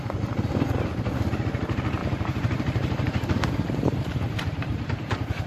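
Motorcycle engine running at a steady pace while riding, a fast even pulse, with a few sharp clicks or rattles in the second half.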